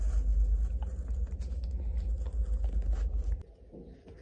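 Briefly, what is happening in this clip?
Steel carving chisel paring a hand-held block of wood, a string of short, uneven scraping cuts as shavings and curls come off.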